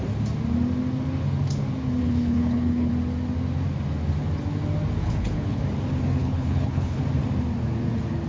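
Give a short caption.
Optare Solo M950 single-deck bus heard from inside the saloon while under way in slow traffic. Its diesel engine drones steadily, the pitch shifting as it slows and pulls away.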